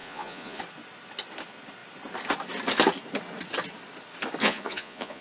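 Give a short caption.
Rummaging for a cable among clutter on a workbench: cables and small hard objects being pulled out and knocked about, with irregular clicks, clatters and rattles in several short clusters.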